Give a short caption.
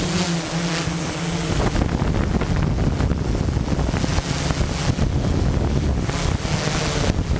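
Multirotor drone's motors and propellers humming steadily, picked up by the camera mounted on it, with a high steady whine above the hum.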